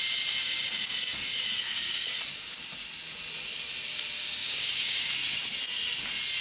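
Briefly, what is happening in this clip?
K'NEX stepper ball lift running: its plastic rods, connectors and stepping carts clicking and rattling continuously as the motor drives them.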